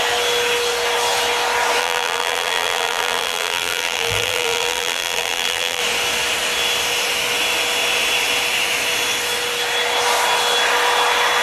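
Revlon 2-in-1 hot-air brush dryer running steadily, blowing air with a constant motor hum, as the brush is drawn through wet hair.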